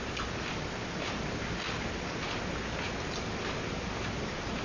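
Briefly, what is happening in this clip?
Chewing a raw Aji Limon chile pepper with the mouth closed.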